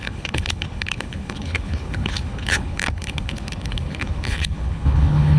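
Plastic lure packaging crinkling and crackling as it is handled and opened, in quick irregular crackles. A steady low hum comes in near the end.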